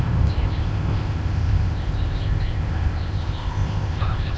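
Steady low background hum, with faint short high chirps now and then.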